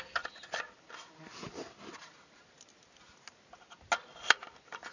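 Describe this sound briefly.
5.56 mm green-tip 62-grain cartridges being pressed one by one from a stripper clip into a polymer AR-15 magazine: a string of irregular sharp clicks, the rounds snapping past the feed lips, with short pauses between.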